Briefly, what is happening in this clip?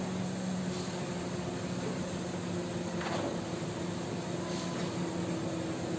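Concrete pump truck running under load while pumping concrete.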